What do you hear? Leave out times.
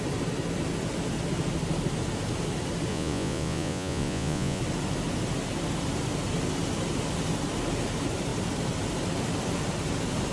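Steady, unbroken engine drone of a small aircraft in flight, heard from inside the cabin, deep and even with no change in pitch.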